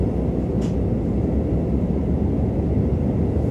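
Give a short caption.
Steady running rumble of an Intercity train, heard from inside the passenger coach as it rolls along the rails.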